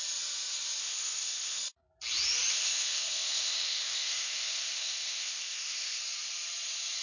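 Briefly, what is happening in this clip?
Electric angle grinder spinning up to a steady high whine and grinding into a coil of steel rod.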